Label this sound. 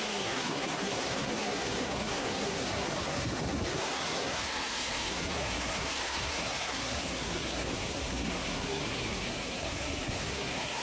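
river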